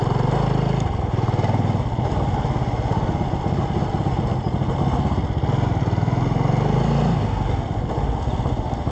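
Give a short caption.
Motorcycle engine running under way, heard from the bike itself.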